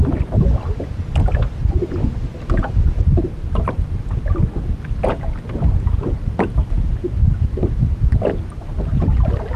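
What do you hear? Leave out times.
Small waves slapping irregularly against the hull of an aluminum fishing boat, over a steady low wind rumble on the microphone.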